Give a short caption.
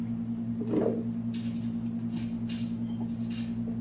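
Pieces of cut carrot dropped by hand into a plastic blender jar.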